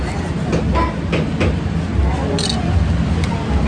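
Knife slicing and scraping the hide off a goat's head on a wooden chopping block: a series of short cutting and scraping clicks, over a steady low hum.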